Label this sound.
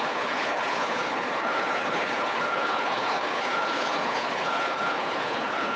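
backup alarm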